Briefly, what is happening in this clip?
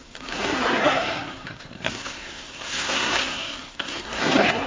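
Soap-lathered bath sponges squeezed over and over, each squeeze a crackling squelch of foam and water.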